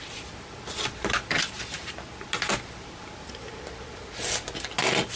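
Rotary cutter trimming through foundation paper and fabric along an acrylic ruler on a cutting mat: a few faint scratchy cuts and clicks, the loudest about four and a half seconds in.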